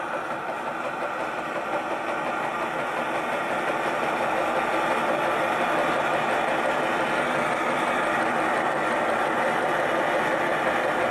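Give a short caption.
Robinson hot-air engine running with its gas burner lit: a steady hissing from the burner under a fast, light mechanical clatter from the engine. It grows gradually louder.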